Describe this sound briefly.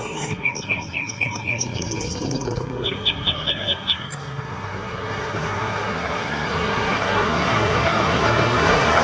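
A diesel bus growing louder as it approaches and pulls up, its engine noise swelling and easing.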